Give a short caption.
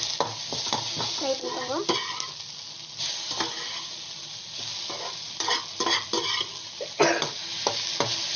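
Sliced okra sizzling as it is stir-fried in hot oil in a pan, with a spatula scraping and knocking against the pan at irregular intervals over a steady frying hiss.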